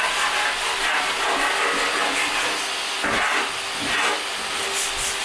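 Hand-sanding plywood cabinet edges with a sanding block: repeated back-and-forth rubbing strokes, two louder ones about three and four seconds in.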